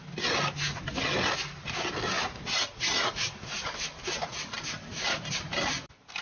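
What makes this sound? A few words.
scraping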